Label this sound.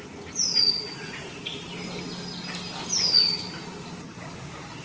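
bird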